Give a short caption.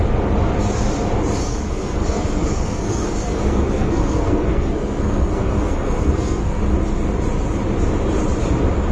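Interior noise of an MTR Island Line M-Train, an ageing Metro-Cammell electric multiple unit, running between stations: a steady rumble with a steady low hum underneath.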